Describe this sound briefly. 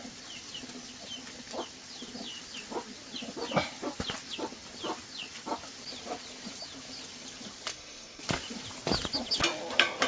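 Chickens clucking now and then.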